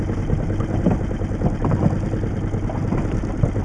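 Outboard motor idling steadily on a small inflatable boat.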